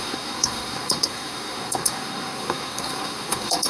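A few faint computer keyboard keystrokes, single clicks scattered over several seconds with near silence between them.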